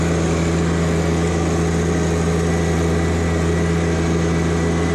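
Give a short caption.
John Deere 1025R compact tractor's three-cylinder diesel engine running steadily while the tractor is driven.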